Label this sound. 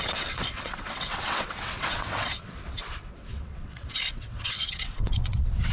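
clinking objects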